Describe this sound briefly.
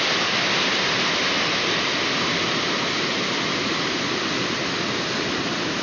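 Wapta Falls, a large waterfall on the Kicking Horse River, with its water rushing in a loud, steady, unbroken wash of noise.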